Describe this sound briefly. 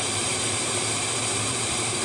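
Submerged arc welding rig running, with its flux recovery vacuum drawing up the loose flux behind the weld: a steady whine and hiss over a low hum.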